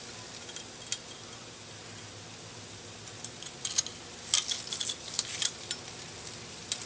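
Scattered faint, sharp clicks and light metallic taps of small airgun valve parts and hand tools being handled, a single click about half a second in and a cluster about three and a half to five and a half seconds in.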